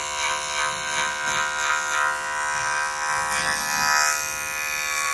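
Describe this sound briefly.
Electric hair clippers buzzing while cutting short hair.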